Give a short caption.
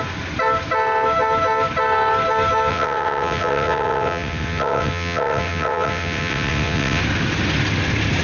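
A lashup of diesel-electric freight locomotives running with a steady low rumble as the train approaches.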